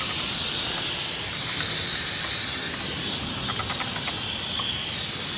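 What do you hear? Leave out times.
Hand-pump pressure sprayer (Mesto) hissing steadily as it mists cleaner onto a car wheel.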